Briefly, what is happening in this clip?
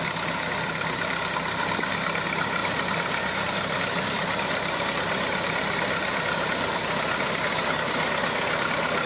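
1914 Sunshine Auto Header running as it harvests wheat: its engine and threshing works make a steady, unbroken mechanical drone.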